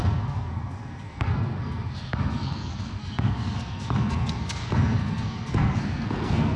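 Basketball bouncing on a bare concrete floor, about once a second. Each bounce is a sharp knock that echoes through a large, empty concrete hall.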